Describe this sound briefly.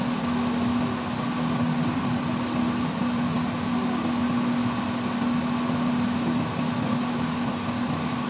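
Steady hum of a running fan motor, with one constant low tone and an even hiss over it.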